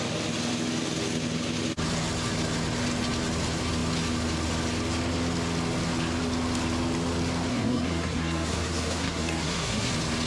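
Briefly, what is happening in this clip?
Cub Cadet Ultima ZTX zero-turn mower running steadily while mowing, a constant engine hum.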